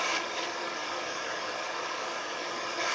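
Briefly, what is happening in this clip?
Propane blowtorch burning with a steady hiss as its flame heats an iron nail.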